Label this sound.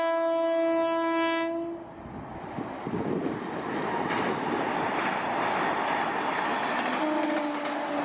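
train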